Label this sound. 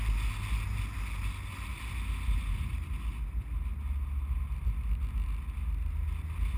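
race car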